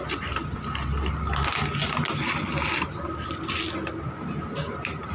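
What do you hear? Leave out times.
Crinkling of a plastic snack packet and light clicks of a spoon while crushed graham crackers are scooped out. The rustling comes in short bursts.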